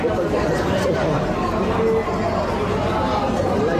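Speech: a man talking, over the background chatter of diners in a busy coffee shop.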